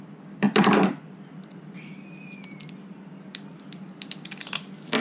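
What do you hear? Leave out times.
Clear heat-shrink tubing being cut and peeled off a small FPV video transmitter board.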